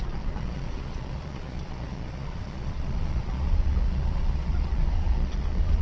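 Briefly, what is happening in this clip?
A four-wheel-drive vehicle's engine and tyres rumble steadily, heard from inside the cab while driving on a snowy road.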